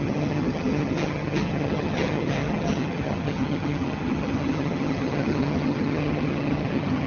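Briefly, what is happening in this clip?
Train running steadily over a steel truss bridge, heard from aboard: a continuous rumble of wheels on rails with a few faint clicks.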